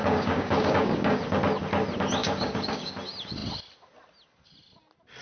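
Rapid drumming over a low steady drone fades out, with birds chirping over it about two seconds in. A moment of silence follows, then faint outdoor background with a few more chirps.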